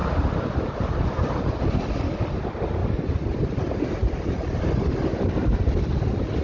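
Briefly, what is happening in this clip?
Small waves breaking and washing over shoreline rocks, with wind buffeting the microphone in uneven gusts.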